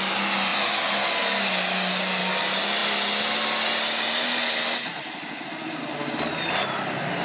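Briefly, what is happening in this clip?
Turbocharged diesel pulling tractor at full throttle, dragging a weight-transfer sled.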